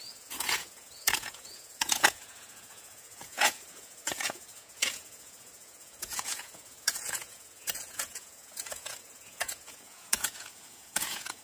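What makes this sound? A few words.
knocks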